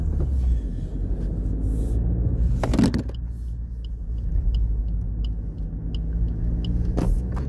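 Suzuki Swift Sport ZC33S's 1.4-litre turbocharged four-cylinder engine running at low revs, heard from inside the cabin over road noise, its pitch drifting up and down a little. Two knocks, about two and a half and six and a half seconds in, and a light regular ticking of close to two a second between them.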